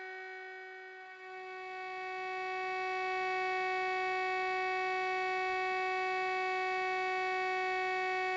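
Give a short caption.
Miniature 3D-printed Federal Signal STL-10 siren, driven by a small 130-size DC motor, sounding its steady alert tone.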